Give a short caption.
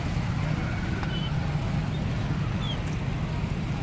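Many motorcycle engines running together as a large rally rolls past, a steady dense rumble.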